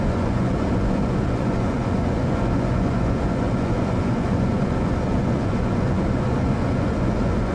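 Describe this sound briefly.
Steady vehicle rumble and road noise on a slushy highway, unbroken throughout.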